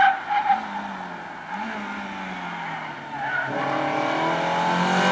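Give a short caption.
Renault Clio's engine revving hard and rising in pitch again and again, with drops as the driver lifts off, growing steadily louder as the car approaches.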